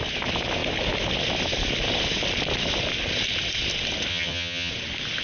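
Wind buffeting the camera microphone in an uneven low rumble, over a steady hiss of choppy water with scattered small splashes.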